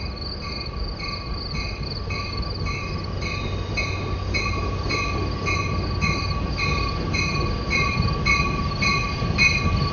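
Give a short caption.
NJ Transit commuter train's multi-tone horn sounding on its approach.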